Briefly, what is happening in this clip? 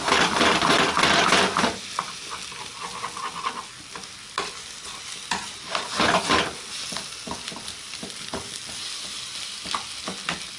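Eggs and curry meat sizzling in a frying pan while a metal spoon stirs and scrapes against the pan.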